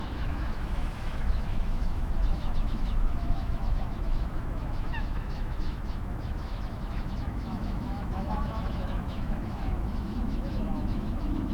Tineretului Park, București, Romania - Runners and Birds in Tineretului Park
A stroll through Tineretului Park in the early evening of January 21st, 2019: nature sounds combined with traffic hum in the background, police & ambulance sirens, close footsteps and voices of passerby. Using a SuperLux S502 ORTF Stereo Mic plugged into Zoom F8.